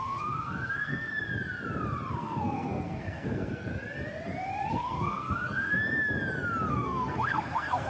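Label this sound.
fire engine siren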